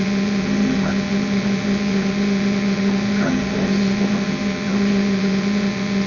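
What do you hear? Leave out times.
A steady electrical hum made of several fixed tones, the loudest of them low-pitched, with no change in level.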